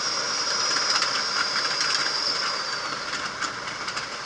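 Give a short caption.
P-51 Mustang's V-12 engine throttled back on landing, heard from inside the cockpit, with the engine and air rush dying away steadily as the aircraft slows on the runway.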